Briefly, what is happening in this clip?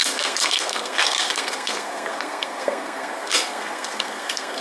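Foil powder sachet crinkling and being torn open.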